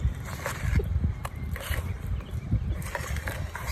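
Wire whisk beating a thick cornstarch, baking soda and water paste in a plastic bowl: uneven knocks and scrapes a few times a second as the whisk is worked hard through the stiff, glue-like mixture.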